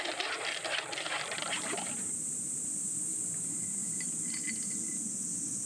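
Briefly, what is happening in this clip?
Spoon clicking against a glass jar as tom yum paste is scooped into a pot.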